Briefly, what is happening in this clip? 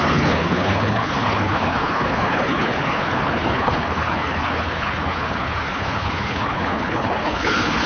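Road traffic: a steady stream of cars and vans passing close by, with engine and tyre noise.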